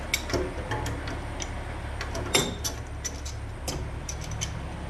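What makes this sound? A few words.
pipe wrench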